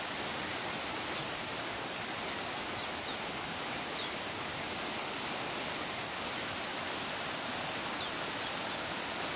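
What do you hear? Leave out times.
Fast, shallow rocky stream rushing and tumbling over stones, a steady, even rush of water with a high hiss on top.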